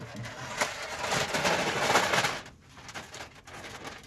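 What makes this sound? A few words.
aluminium foil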